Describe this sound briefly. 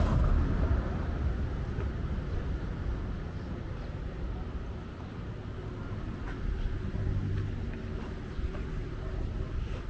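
City street ambience: a steady hum of road traffic and engines.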